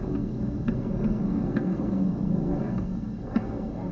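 Stylus tip tapping and clicking on a drawing tablet during handwriting: about half a dozen light, irregularly spaced clicks over a faint low hum of room noise.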